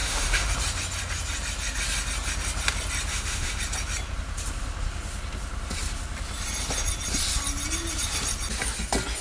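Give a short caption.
Hands kneading soft dough in an enamel bowl, rubbing and pressing, with small scattered clicks over a steady low rumble.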